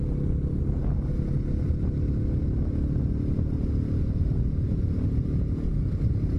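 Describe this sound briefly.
Motorcycle engine running while riding at road speed.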